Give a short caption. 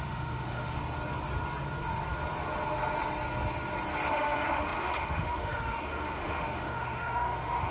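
Loaded Union Pacific coal train passing a grade crossing: the aluminum coal cars' wheels rumble steadily over the rails, with a sustained high-pitched ringing of steel wheels on rail above the rumble.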